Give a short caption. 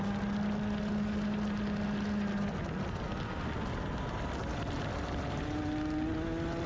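Onboard sound of a Rotax 125cc two-stroke TaG kart engine at high revs.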